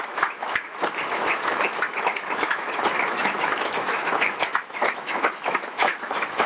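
Audience applauding: many people clapping steadily, thinning near the end to fewer, more distinct claps.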